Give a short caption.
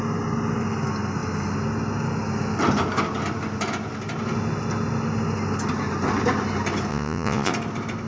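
Hitachi crawler excavator's diesel engine running steadily with the machine at rest.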